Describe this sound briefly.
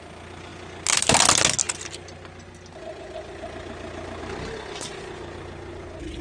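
A glass container shattering and crunching under a slowly rolling car tyre.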